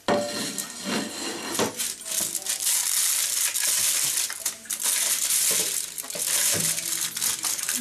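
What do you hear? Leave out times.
Aluminium foil crinkling and crackling as a plastic slotted spatula scrapes under a baked whole fish on a foil-lined oven tray.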